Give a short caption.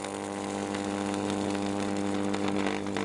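High-voltage arc from a big 8 kV, 375 mA neon sign transformer running at full power, buzzing and crackling over a strong mains hum.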